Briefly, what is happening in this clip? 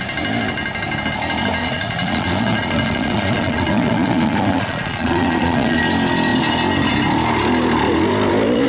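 Enduro dirt bike engines revving unevenly under load as they pick their way over rocks.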